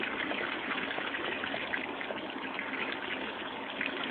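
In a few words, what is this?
fountain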